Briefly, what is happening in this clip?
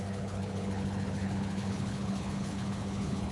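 Kubota DC70 rice combine harvester running steadily as it cuts rice; its diesel engine holds an even pitch.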